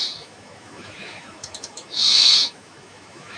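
Computer mouse clicks, a few in quick succession about one and a half seconds in, between two short hisses about half a second long, one at the start and one about two seconds in.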